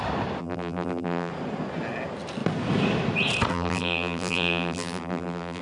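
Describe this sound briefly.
Aerial firework shells bursting overhead.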